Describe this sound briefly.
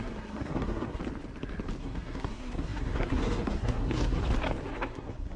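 Mountain bike being ridden along a dirt trail: the tyres roll over the ground while the chain and frame rattle and clatter over bumps, with wind rumbling on the microphone.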